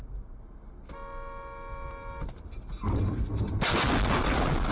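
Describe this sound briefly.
Car driving with a steady road rumble.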